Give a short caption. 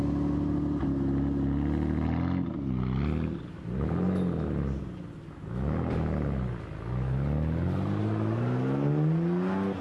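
Nissan Skyline R34 GT-R's 2.6-litre twin-turbo straight-six through an aftermarket Tomei exhaust.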